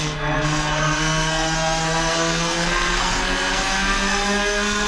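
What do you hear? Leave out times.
Suzuki Swift Sport's 1.6-litre four-cylinder engine under racing load.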